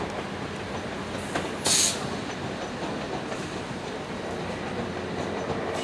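Southern Class 455 electric multiple unit running away over the pointwork, wheels rumbling on the rails, with a brief high screech about one and a half seconds in.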